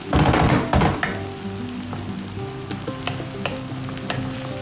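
Sliced onions and pepper paste sizzling in a wok as a wooden spatula stirs them. There is a loud burst of stirring in the first second, then steady sizzling with scattered light spatula taps.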